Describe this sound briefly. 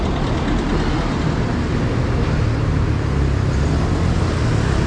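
City street traffic heard from close among it: car and truck engines running nearby over a steady low rumble, with the pitch of an engine rising and falling now and then.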